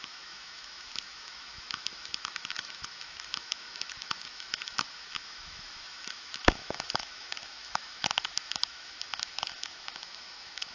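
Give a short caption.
Steady summer rain hissing.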